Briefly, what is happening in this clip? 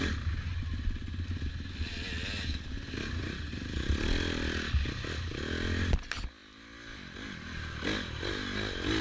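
Dirt bike engine heard from a mic mounted on the bike, revving up and down as it is ridden hard over a rough dirt track, with clatter over a steady low rumble.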